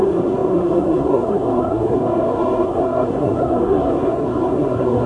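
A steady rushing noise without distinct tones, cutting in suddenly.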